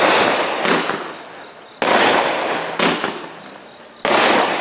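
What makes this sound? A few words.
fireworks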